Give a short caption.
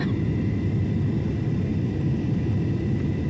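Cabin noise inside a Boeing 767-400ER on approach with its flaps extended: a steady roar of the engines and of air rushing over the airframe.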